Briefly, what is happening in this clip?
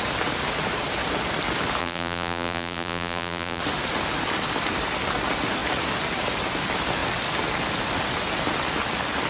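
Steady rain falling, an even, unbroken hiss of drops with no thunder.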